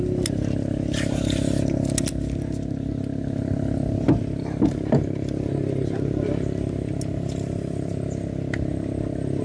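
A small boat's engine starts up and runs steadily at an even pitch, with three sharp knocks about halfway through.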